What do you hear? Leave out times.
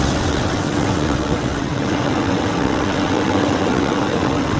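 Steady engine and road noise heard from inside a moving vehicle's cab, with a steady engine hum. It includes the Hino Profia dump truck running just ahead, whose split exhaust manifold (mani-wari) gives it its exhaust sound.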